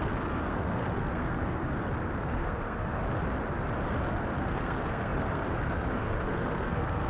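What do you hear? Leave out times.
Steady rushing noise of airflow and motor from an FPV model aircraft in flight, picked up by its onboard camera; loud and unchanging, with no clear engine pitch.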